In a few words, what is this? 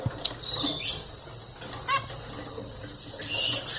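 finch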